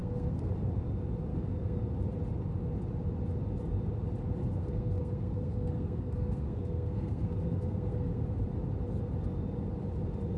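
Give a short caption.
Jet airliner cabin noise on approach: a steady low rumble of engine and airflow with a faint constant hum, unchanging throughout.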